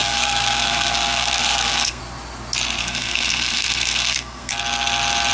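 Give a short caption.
Treadmill incline motor running its open plastic reduction gearbox, a steady whine with gear hiss.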